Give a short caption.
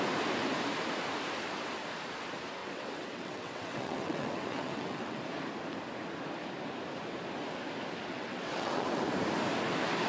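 Ocean surf.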